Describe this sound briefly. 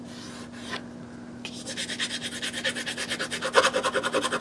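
Caran d'Ache Neocolor II wax pastel scribbled across painted mixed media paper: soft, rapid scratching of quick back-and-forth strokes.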